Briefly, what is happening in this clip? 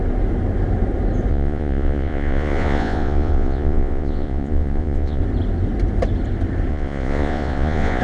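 Car engine and tyre noise heard inside the cabin of a slowly moving car, steady throughout.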